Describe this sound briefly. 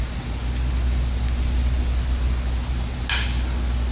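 Pure indium metal being bent back and forth between the fingers, giving off faint, brief crackles several times: the metal's 'cry', its crystal structure sliding past itself.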